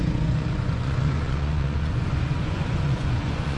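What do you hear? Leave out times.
Steady low hum of motor-vehicle engines from road traffic.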